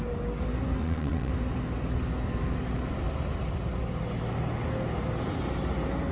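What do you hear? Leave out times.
Komatsu PC200 hydraulic excavator's diesel engine running steadily, a low rumble with a steady, slightly wavering whine over it.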